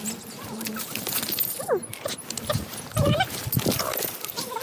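Goats bleating: a few short, pitched calls in the second half, over light scattered clicks.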